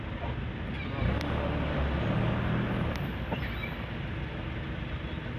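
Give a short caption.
Steady noise of slow, jammed road traffic.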